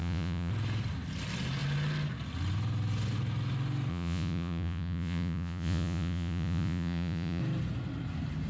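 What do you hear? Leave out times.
Engines of lifted mud trucks revving hard and easing off again and again while the trucks churn through a mud pit.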